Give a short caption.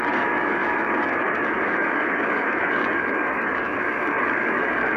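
Portable radio on a weak AM signal.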